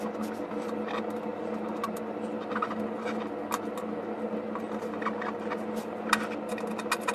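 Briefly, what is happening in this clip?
Hand work driving small countersunk screws through a plexiglass pinball playfield window.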